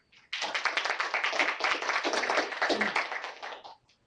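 Audience applauding: a short round of clapping that starts suddenly about half a second in and dies away just before the end.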